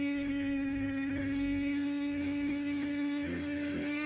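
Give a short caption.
Honda CBR600RR inline-four engine at a race start: revs held steady on the grid.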